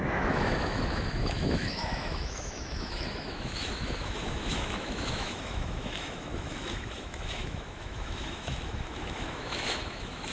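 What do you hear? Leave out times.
Wind buffeting the microphone over waves washing in on the beach, with water splashing around a large striped bass held by the tail in the shallows.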